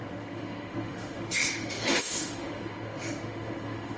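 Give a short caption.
Fence mesh bending machine running with a steady low hum.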